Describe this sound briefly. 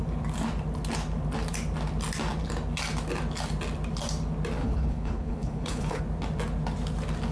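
Close-miked eating of crispy roast suckling pig (lechon).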